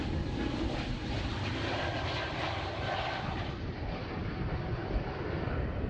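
Airbus A220-300's Pratt & Whitney PW1500G geared turbofans running at takeoff power as the airliner rotates and climbs away: a loud, steady jet noise with a heavy low rumble.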